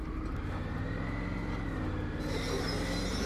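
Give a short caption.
Triumph Tiger adventure motorcycle's three-cylinder engine running under way with wind noise.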